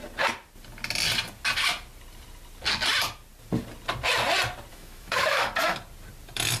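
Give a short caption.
Steel all-thread rods being pushed through the holes of a stack of blue plastic-cased LiFePO4 cells, making irregular rasping scrapes as the threads rub.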